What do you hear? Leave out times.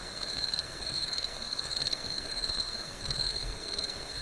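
Crickets chirping: a faint, steady, high-pitched pulsing trill that keeps repeating.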